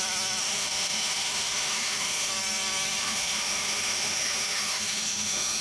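Die grinder spinning a sanding roll inside the exhaust port of an aluminum LS cylinder head, polishing the port wall. A steady high whine whose pitch wavers as the roll bears on the metal.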